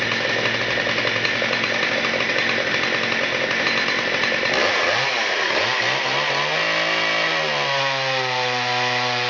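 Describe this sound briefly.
Husqvarna 61 two-stroke chainsaw running at high revs while cutting rounds off a log.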